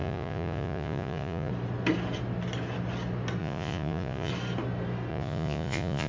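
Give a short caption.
Metal spatulas scraping and tapping on the frozen steel plate of a rolled-ice-cream machine as the rolls are lifted into a paper cup. The scrapes and clicks come now and then.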